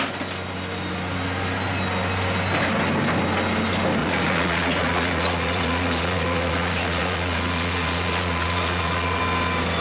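Liebherr R944 crawler excavator's diesel engine and hydraulics running steadily under load as the arm swings and the bucket digs into river gravel, with stones scraping and crunching.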